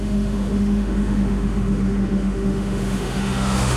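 Steady engine drone with a low hum. Near the end a second engine swells loud and close, as a vehicle passes.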